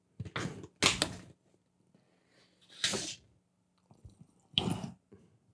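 A few short crinkling rustles from a plastic pack being handled close to the microphone, about four in all, with faint ticks between them, as smoking material is taken out for rolling.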